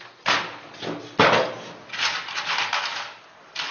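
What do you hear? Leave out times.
Irregular clattering, knocking and scraping of hard parts being handled.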